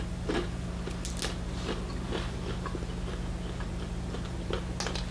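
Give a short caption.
A person biting and chewing crispy-coated fried chicken wing: scattered crunches and clicks.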